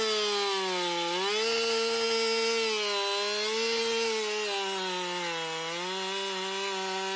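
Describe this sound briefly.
Chainsaw engine running at high speed while carving into a log, its pitch dipping and recovering again and again as the chain bites into the wood.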